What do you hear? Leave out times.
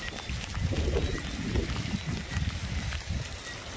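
Heavy rain falling steadily.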